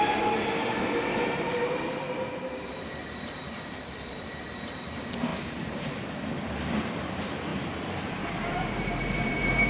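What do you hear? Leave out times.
Electric passenger train accelerating.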